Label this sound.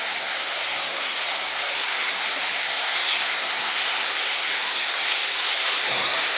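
waterfall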